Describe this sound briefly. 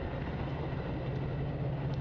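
Metra commuter train passing close by: stainless-steel bilevel coaches rolling past with a dense rail rumble.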